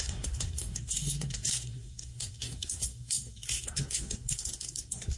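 Irregular light clicking and tapping of a stretch bracelet's silver-tone metal links and faceted stones knocking together and against long fingernails as it is turned in the hands.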